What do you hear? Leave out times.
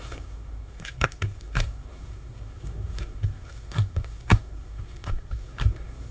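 Hands setting soft slime blocks into a glass tray among plastic pearls and sequins: a scattered series of about a dozen light, sharp clicks and taps.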